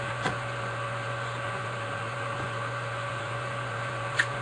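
A steady low electrical hum with faint steady tones above it, with two light clicks from a plastic card box being handled, one about half a second in and one near the end.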